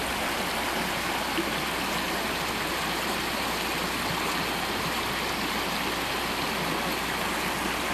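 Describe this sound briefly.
Shallow mountain stream rushing and babbling over a cobble bed, a steady water noise.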